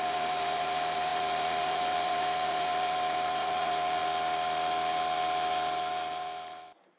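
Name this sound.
outboard motor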